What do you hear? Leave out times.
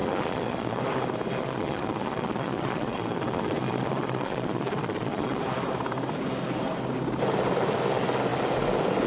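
Westland Sea King search-and-rescue helicopter running, its turbine engines and rotor making a steady, dense noise.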